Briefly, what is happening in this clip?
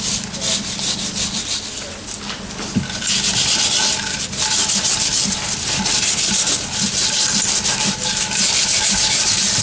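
Kitchen tap running into a sink while a salt-cured duck breast is rinsed under it by hand, the water splashing off the meat and hands.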